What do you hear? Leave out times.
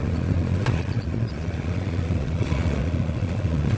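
Motorcycle engine running with road noise, heard from inside a tricycle's sidecar.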